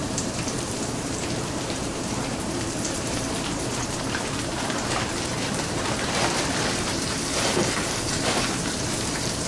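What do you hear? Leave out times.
Sausage patties sizzling in a frying pan: a steady hiss with fine crackling pops.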